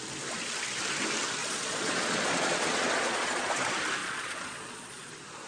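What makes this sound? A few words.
ocean waves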